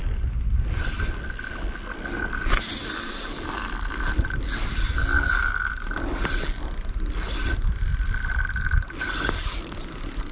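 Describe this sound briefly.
Daiwa Certate 4000 spinning reel being cranked against a hooked fish.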